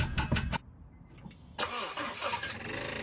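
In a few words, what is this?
wheel bearing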